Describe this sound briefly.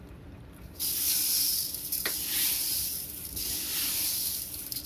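A hand stirring a mix of beans, lentils and raisins in an aluminium pot.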